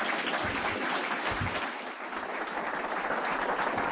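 Audience applauding steadily: many hands clapping at once, making a dense, even patter.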